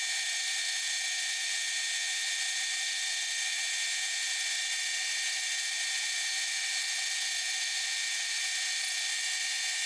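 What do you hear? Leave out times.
Horizontal milling machine's arbor-mounted cutter running and cutting a piece of bronze: a steady high-pitched machining whine.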